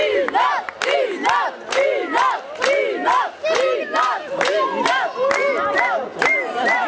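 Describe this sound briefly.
Concert crowd shouting and cheering in rhythm, many voices rising and falling together in short repeated shouts.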